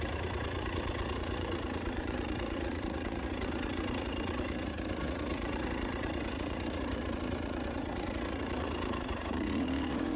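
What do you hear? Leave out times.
KTM 300 XC two-stroke dirt-bike engine running steadily at low revs.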